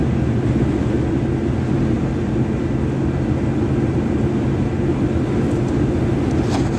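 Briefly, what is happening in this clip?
Steady low drone of tyres and engine heard inside a pickup truck's cab while cruising on the highway.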